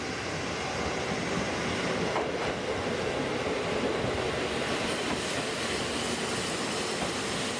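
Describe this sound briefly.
JR Kyushu KiHa 185 series diesel railcars running slowly into a station, with wheels rumbling over the rails and track joints. In the latter part there is a steady low diesel engine hum as a train stands or creeps at the platform.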